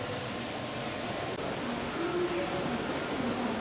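Steady, even rushing noise of an indoor public space, with faint, indistinct voices in the background.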